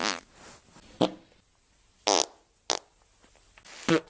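A string of farts: a long one trailing off just after the start, then four short ones spaced about a second apart.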